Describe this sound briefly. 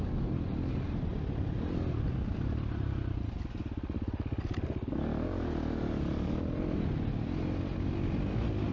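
Dirt bike engine being ridden along a trail, the revs rising and falling with the throttle.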